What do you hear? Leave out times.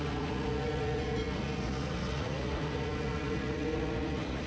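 Two-stroke scooter engine pulling away hard.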